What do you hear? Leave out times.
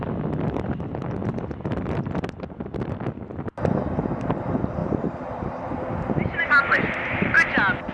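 A large military transport helicopter's turbine engines and rotor running.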